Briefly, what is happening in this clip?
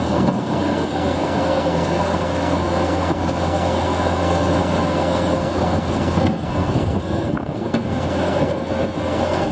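Bobcat S630 skid steer loader's diesel engine running steadily under load while the machine is driven and its lift arms and bucket are worked.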